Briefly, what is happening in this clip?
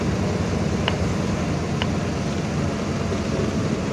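Truck engine and road rumble heard from inside the cab while driving slowly over broken pavement, with scattered sharp rattles and knocks.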